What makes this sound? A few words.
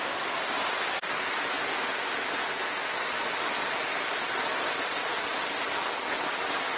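firecrackers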